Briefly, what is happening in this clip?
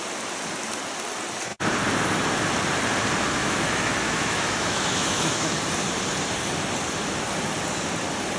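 Steady rushing noise of river water with wind on the microphone.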